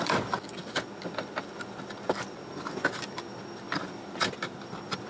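Scattered clicks and knocks from a battery charger's circuit board being worked loose and handled inside its metal housing, with one sharper knock about four and a half seconds in.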